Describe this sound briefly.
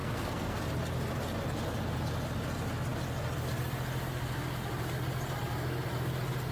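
John Deere 5045D tractor's three-cylinder diesel engine running steadily under load while it drives a mini round baler picking up straw.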